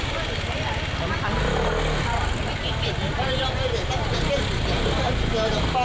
Walking through the traditional market, traffic sound